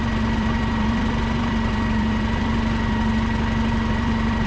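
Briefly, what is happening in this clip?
1998 New Flyer C40LF natural-gas transit bus engine idling steadily at the open rear engine bay, with a constant whine.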